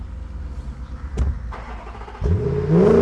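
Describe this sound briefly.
Land Rover Defender's 5.0-litre V8 engine idling with a low rumble and a few clicks.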